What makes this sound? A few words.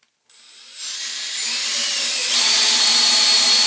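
cordless drill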